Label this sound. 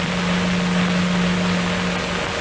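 soundtrack hiss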